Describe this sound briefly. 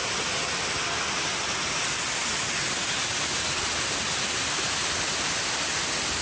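Waterfall: a steady, even rush of water pouring down onto rock close by.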